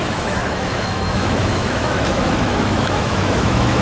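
Steady road-traffic noise from cars along a busy curbside.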